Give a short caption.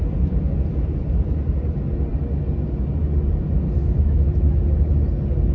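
Jet airliner cabin noise heard from inside the cabin: a steady low rumble with a faint hum.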